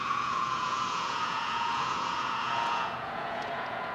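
Film soundtrack played over loudspeakers: a steady rushing noise with a faint tone slowly falling in pitch. It starts suddenly and eases slightly about three seconds in.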